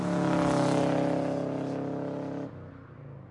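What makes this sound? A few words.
car exhaust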